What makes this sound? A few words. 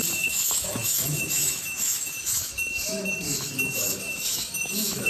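harness bells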